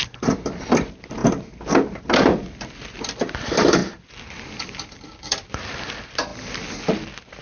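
Scattered light knocks, clicks and rustles of handling at a metal equipment rack, the loudest around the middle, as a hand tool is fetched and the rack's panels are worked on.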